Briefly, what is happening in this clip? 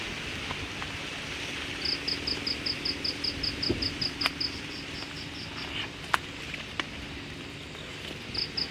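Night insects calling.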